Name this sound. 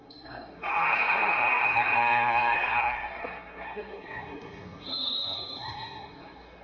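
buzzer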